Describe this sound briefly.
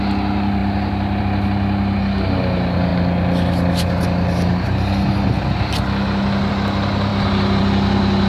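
Dresser crawler excavator's diesel engine running steadily while it holds the slung boat, its note stepping down and back up several times as the load on it changes.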